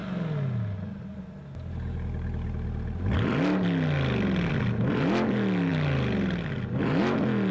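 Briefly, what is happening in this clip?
Chevrolet Corvette C8 Stingray's LT2 V8 through a Fi valvetronic catback exhaust, with the valves open: repeated sharp revs that rise and fall back to idle.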